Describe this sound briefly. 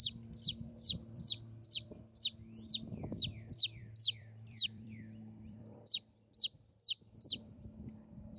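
Day-old Jersey Giant chick peeping loudly.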